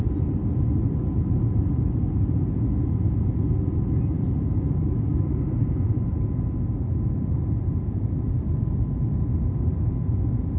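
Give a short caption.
Steady low rumble of an airliner's jet engines and rushing air, heard inside the cabin at a window seat during the climb after takeoff, with a faint steady whine over it.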